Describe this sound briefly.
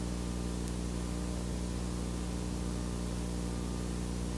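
Steady electrical hum with a stack of overtones under a constant hiss, unchanging throughout; no other sound.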